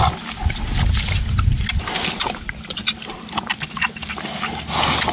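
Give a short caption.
Two pigs drinking side by side from a pan of water, slurping and smacking with irregular wet clicks and splashes.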